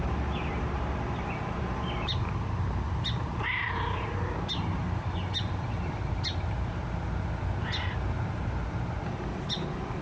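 Birds calling in the trees: two harsh squawks, about four and eight seconds in, the first louder, with short high chirps about once a second between them.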